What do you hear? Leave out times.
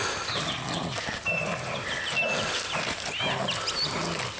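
Hovawart dog growling in play while tugging on a toy.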